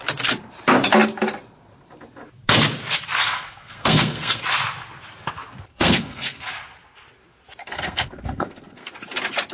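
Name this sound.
rifle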